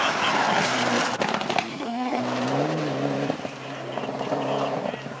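Rally car passing close at speed: a dense rush of engine and tyre noise with a few sharp cracks, then its engine note carries on as it pulls away, rising in pitch about two and a half seconds in.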